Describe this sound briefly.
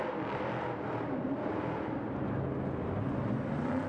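Off-road Trophy Trucks' engines running hard over rough ground, the pitch rising and falling as the throttle is worked.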